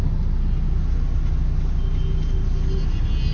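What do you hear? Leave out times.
Steady low rumble of a car's engine and road noise heard from inside the cabin.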